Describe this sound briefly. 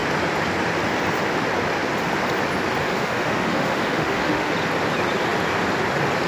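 Steady rush of a shallow river flowing over rocks.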